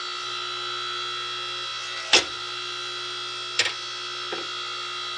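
DR 5-ton electric log splitter running: its electric motor and hydraulic pump give a steady whining hum. Three sharp wooden knocks cut across it as split pieces are handled, the loudest about two seconds in.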